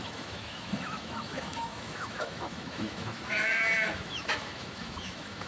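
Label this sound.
sheep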